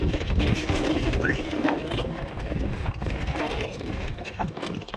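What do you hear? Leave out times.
Mountain bike riding down a rocky trail: tyres crunching over rock and loose stones, with the bike rattling in quick, irregular clicks.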